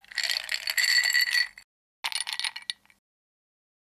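Ice rattling and clinking in a cocktail shaker: a longer burst of shaking, then a shorter one about two seconds in.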